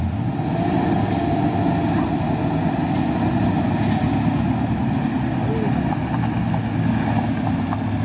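Engines of trucks and a car climbing a steep dirt road, running steadily with a low hum.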